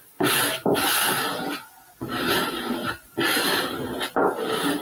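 A plastic squeegee scraping in repeated strokes over decoupage paper laid on window glass, smoothing the paper flat. There are about five strokes, with a sharp knock about four seconds in that is the loudest sound.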